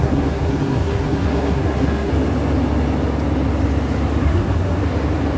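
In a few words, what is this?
drill engine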